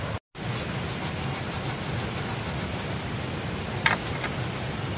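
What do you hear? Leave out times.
Steady background hiss with a high, thin steady tone.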